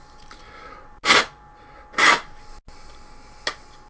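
Two short rustling noises about a second apart, the second the louder, as trading cards and their packaging are handled, followed by a single light click.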